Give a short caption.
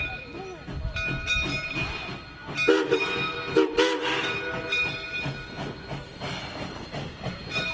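1920 Baldwin 0-6-0 steam locomotive drifting past at low speed.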